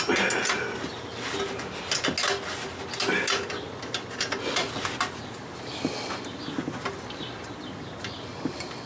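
Scattered light metallic clicks and clinks of hand tools, irregularly spaced and mostly in the first half: a socket being swapped on an extension and fitted to a bolt.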